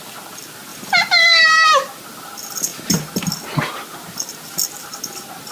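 A Siamese cat gives one loud meow lasting about a second, starting about a second in and dropping in pitch at its end. Then come scattered light taps and clicks of its paws moving over a tile floor.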